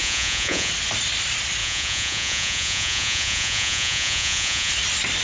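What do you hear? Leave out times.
Massed chatter of a huge flock of blackbirds in the trees, so dense that it blends into a continuous hiss, with a handful of sharper single calls or clicks standing out. A steady low rumble runs underneath.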